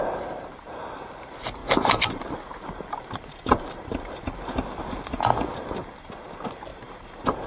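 Scattered light clicks and knocks with a little rustling, handling noise on a motorcycle whose engine is not running.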